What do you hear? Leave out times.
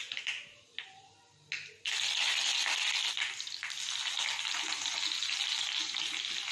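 Onion, green chilli and dried red chilli frying in coconut oil in a black iron kadai. First come scattered sharp crackles.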